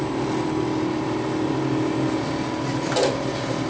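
Outdoor condenser unit of an LG inverter split-type air conditioner running: a steady hum from its compressor and fan, with one brief sharper sound about three seconds in. The compressor is working but the unit is low on refrigerant from a leak.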